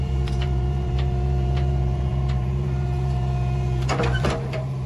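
Excavator running steadily, its engine and hydraulics droning as the arm lifts, with light regular ticks. A couple of sharp cracks come near the end.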